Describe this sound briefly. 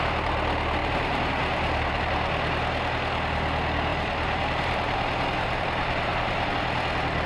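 T-40 tractor's air-cooled two-cylinder diesel engine running steadily.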